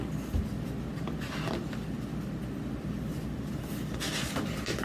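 A few faint paper rustles as the pages of a hardcover picture book are handled and turned, with a soft click near the end.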